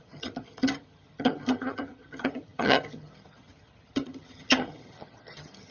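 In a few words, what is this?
hand tools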